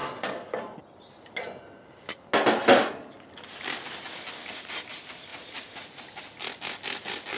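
Metal tongs scraping and clattering on a gas grill's grate as charred, soaked cedar planks are turned and laid lengthwise, with a few louder knocks near two and a half seconds in. Then a steady hiss for about four and a half seconds as water is sprayed onto the hot, smoking planks.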